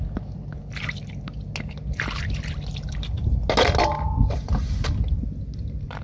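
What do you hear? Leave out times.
Hands rummaging in shallow water and mud, with small splashes, squelches and light clicks of snail and clam shells.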